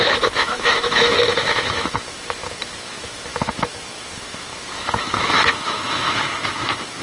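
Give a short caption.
Hands handling a freshly caught largemouth bass and working the hook out of its mouth: rustling with scattered sharp clicks and taps.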